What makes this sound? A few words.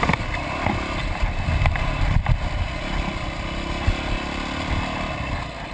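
dirt bike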